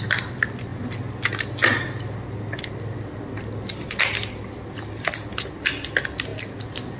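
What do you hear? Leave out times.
Fiberglass casting tape crackling and rustling as wet rolls are unwound and wrapped around a limb by gloved hands, in irregular sharp clicks and crackles.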